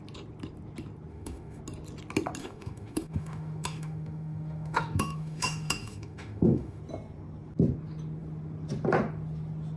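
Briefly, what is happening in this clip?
Metal fork clinking and scraping against a glass bowl while mashing canned sardines, a run of short irregular clinks.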